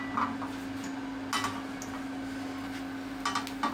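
Metal seekh kabab skewers being set down on an iron tawa: a few short metal-on-metal clinks, with a small cluster of them near the end, over a steady low hum.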